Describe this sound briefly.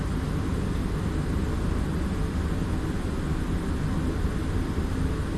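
Steady mechanical roar of a paint spray booth's ventilation fans.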